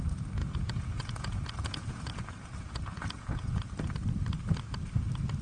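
Bicycle tyres rolling fast over a loose gravel track, with stones crunching and pinging and the bike rattling in many sharp clicks, over a steady low rumble of wind and vibration on the bike-mounted camera.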